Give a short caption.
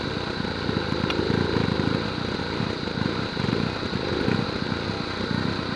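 A motor running steadily.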